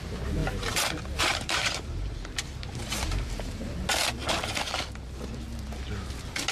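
A spade digging into soil and tipping earth into a grave: about six short scrapes and falls of dirt.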